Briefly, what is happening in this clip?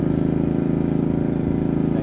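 Steady low mechanical hum of a running engine.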